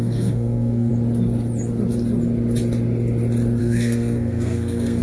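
A steady low mechanical hum with an even pitch, like a motor running without change.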